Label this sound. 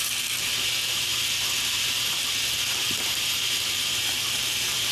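toy motor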